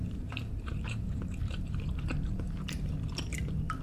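Close-miked chewing of a mouthful of baso suki (soft meatballs and fish balls in broth) with the mouth closed: soft, wet, irregular mouth clicks and squelches.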